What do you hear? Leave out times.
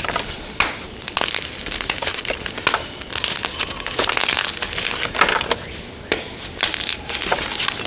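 Blocks of gym chalk crushed and crumbled in the hands: a crunchy white chalk block giving dense, irregular dry crunches and crackles.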